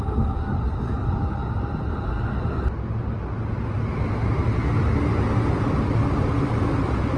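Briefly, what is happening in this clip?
Electric commuter train running, heard from inside the car.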